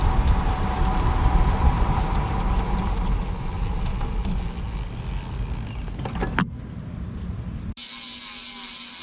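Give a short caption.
Wind rushing over the camera microphone and tyre and road noise from a bicycle riding along a paved street, with a faint steady tone in the background.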